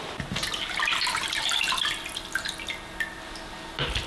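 Water splashing and dripping as a whole raw chicken is handled and lifted out of a stainless steel bowl of water, with irregular wet crackles and drips. A single sharp knock about four seconds in.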